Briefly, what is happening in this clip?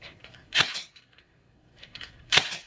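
Umarex HK416C electric airsoft rifle firing single shots.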